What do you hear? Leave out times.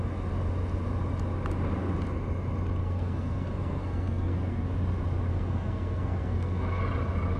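Steady low engine drone from a large container ship and its harbour tug moving past close by, over a haze of water and wind noise.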